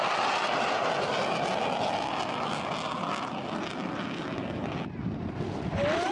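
Fighter jets making high-speed passes overhead: a loud, steady jet roar that breaks off about five seconds in, followed by a second pass with a rising whine.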